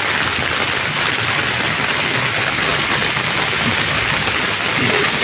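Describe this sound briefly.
Steady rain falling, an even hiss.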